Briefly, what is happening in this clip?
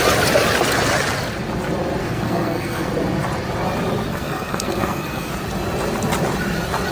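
Creek water rushing and splashing around a 1/6-scale Axial SCX6 Honcho crawler as it wades.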